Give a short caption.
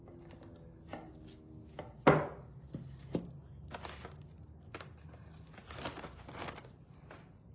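Knocks, taps and rustles of objects being handled and set down on a paper-covered worktable.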